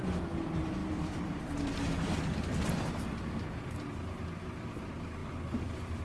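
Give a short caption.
Dennis Dart SLF single-deck bus with an East Lancs body, heard from inside the saloon: the diesel engine and drivetrain fall in pitch as it slows.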